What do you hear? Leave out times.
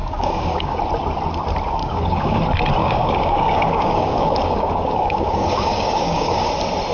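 Scuba diver breathing through a regulator underwater.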